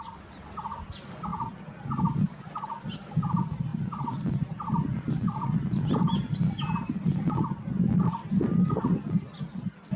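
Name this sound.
barbet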